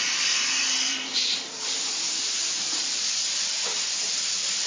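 CNC milling machine cutting a steel plate under flood coolant: a loud, steady hiss of coolant spray and cutting, with a brief dip about one and a half seconds in.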